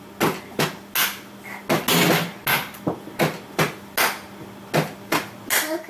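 Hands clapping in a steady rhythm, about two to three sharp claps a second, with a brief rustling noise about two seconds in.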